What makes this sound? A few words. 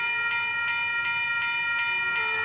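train horn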